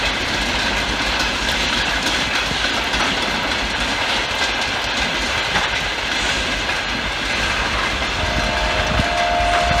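Freight train of tank wagons rolling past steadily on the rails. A faint held tone joins near the end.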